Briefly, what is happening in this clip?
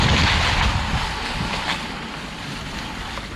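Wind buffeting the camera microphone over the rolling noise of mountain bike tyres on a dry, leaf-covered dirt trail, swelling and fading with speed, with scattered sharp clicks and knocks from the bike rattling over bumps.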